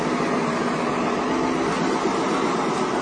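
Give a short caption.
Radio-controlled model dump truck running, a steady engine-like hum with several pitches that drift as the throttle changes.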